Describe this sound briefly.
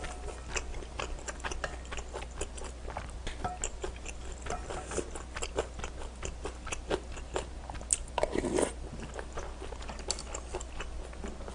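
Close-miked eating sounds: chewing and biting on spicy rice-cake and dumpling soup, with many short sharp clicks and smacks.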